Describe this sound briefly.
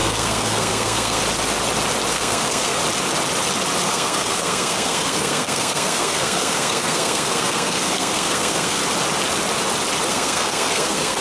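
Steady heavy rain, an even hiss.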